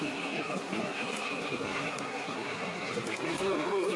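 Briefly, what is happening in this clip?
An airplane passing overhead.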